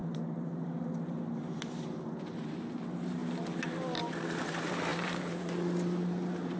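Skis sliding and hissing over snow, loudest in the middle, with a couple of sharp clicks, under a steady low hum that fades near the end.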